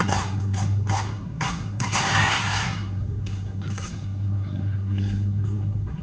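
Close-up mouth sounds of eating noodles: wet chewing and lip smacks, with a longer slurp about one and a half seconds in, over a low steady hum.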